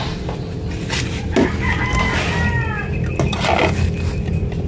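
A rooster crowing about two seconds in, one call that falls in pitch at its end. It comes just after a single sharp knock, and a short clatter follows near the end.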